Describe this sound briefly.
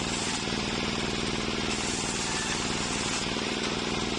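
Large table-mounted circular saw running steadily with a constant machine hum, its blade ripping through planks of waru wood with a broad hiss that shifts as the cuts go in and ease off.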